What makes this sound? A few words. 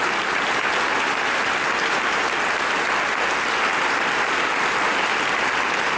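applause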